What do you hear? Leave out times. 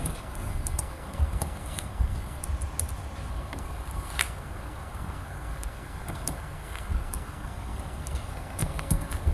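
Computer keyboard typing: irregular key clicks as a misspelt word is deleted and retyped.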